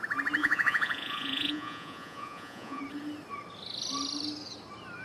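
Tropical forest soundscape: a chorus of animal calls, with rapid rattling trills, short whistled chirps, and a short low note repeating about once a second.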